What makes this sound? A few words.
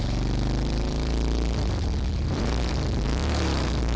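motorcycle engine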